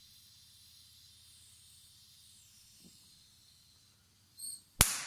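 Oxyturbo Turboset 110 oxy-gas bench torch flame hissing steadily, fading away about halfway through as the flame is shut off. Near the end comes a brief high squeak, then a loud sharp knock that dies away quickly.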